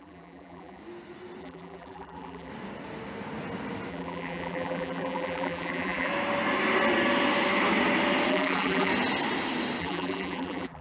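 Bombardier Flexity 2 'Albatros' low-floor tram approaching along street track and passing close by, growing steadily louder to its loudest as it goes past. A whine rises in pitch as it comes on. The sound cuts off suddenly near the end.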